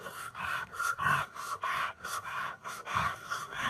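A man laughing breathlessly in rapid, nearly voiceless huffs, about four a second.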